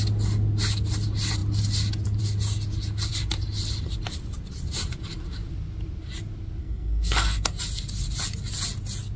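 Unsleeved game cards being flipped through by hand: soft irregular slides and flicks of card against card as they are passed one by one from a held stack, a little busier about seven seconds in. A steady low hum runs underneath.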